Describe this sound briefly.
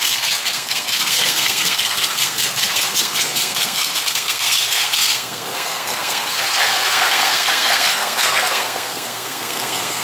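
Pet grooming blower dryer blowing air through its hose onto a Pomeranian's coat.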